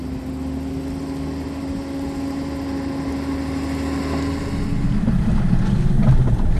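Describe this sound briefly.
A fast mountain river rushes steadily.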